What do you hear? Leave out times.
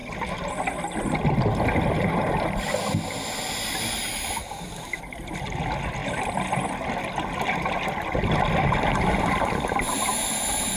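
Underwater scuba breathing.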